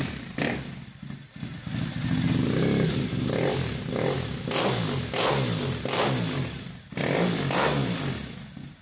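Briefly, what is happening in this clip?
Triumph Thruxton parallel-twin engine running through a TEC 2-into-1 sprint exhaust, revved again and again with throttle blips that rise and fall back toward idle.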